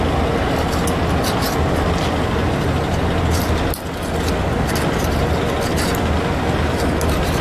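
Hand scraper scratching old grip residue off a metal bicycle handlebar end: a scattered run of short scrapes and ticks, with one sharp click about four seconds in.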